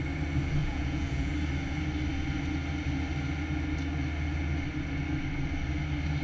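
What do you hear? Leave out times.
Takeuchi TB175 excavator's diesel engine and hydraulics running steadily under load, heard from inside the cab, with a few short clunks as the tiltrotator bucket works the topsoil.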